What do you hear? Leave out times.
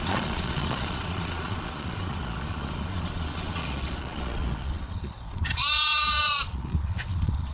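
Pigs snuffling and grunting low as they root through chopped greens.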